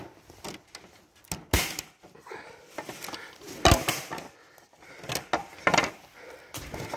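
Ratchet tie-down strap being released and its metal S-hook unhooked from a load of bamboo: a series of separate clicks, clinks and knocks.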